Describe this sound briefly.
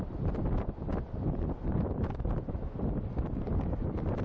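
Steady road and wind noise from a car driving on an expressway, with wind buffeting the microphone.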